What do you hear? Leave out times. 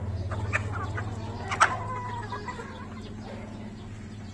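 Gamefowl roosters and hens clucking.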